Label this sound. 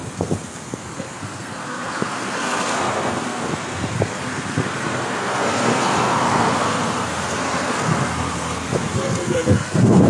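body strikes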